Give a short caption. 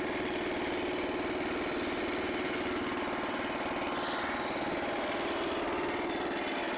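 Small single-cylinder petrol engine of a homemade amphibious buggy running steadily, turning its CVT belt drive and roller-chain drive to the wheels.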